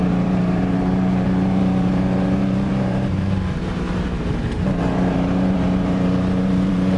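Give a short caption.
1953 Lancia Aurelia B20 GT's V6 engine heard from inside the cabin, pulling hard. The revs climb and drop again and again as it accelerates, changes gear and eases off for bends.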